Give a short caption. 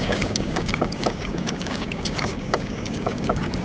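Eating at a table: chopsticks clicking and scraping against stainless steel bowls, with chewing, in many light, irregular clicks.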